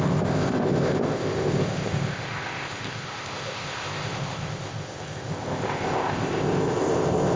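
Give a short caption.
Outboard motor of a coaching launch running steadily.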